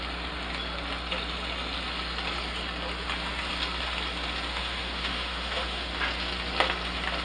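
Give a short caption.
Raw bacon pieces sizzling in a hot nonstick frying pan as more pieces are laid in one by one.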